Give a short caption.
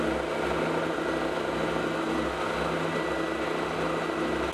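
Triton belt and spindle sander running with a steady motor hum and whine.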